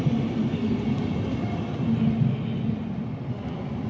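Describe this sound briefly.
Passenger coaches of a locomotive-hauled regional express train rolling slowly past along a platform as the train pulls into the station, a steady low rumble of wheels on rails.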